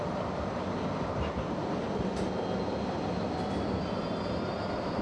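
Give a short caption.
Interior of a Bombardier Flexity 2 light rail tram in motion: a steady running rumble from wheels and drive.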